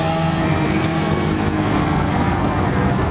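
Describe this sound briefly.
Mini motorcycle engines racing on track, running hard throughout with their pitch rising and falling as the riders rev up and back off through the corners.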